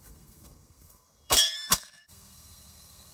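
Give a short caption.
Rifle shots from an AR-style semi-automatic rifle.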